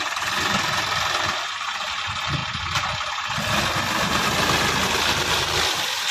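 Sonalika DI 50 RX tractor's diesel engine running under load as it drives through a flooded, muddy field, its wheels churning through water and mud.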